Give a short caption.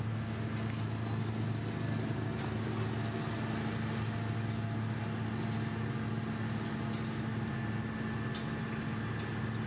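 Heavy diesel road machinery, a gravel paver with a tipper truck feeding it, running steadily with a low engine drone and occasional light clicks.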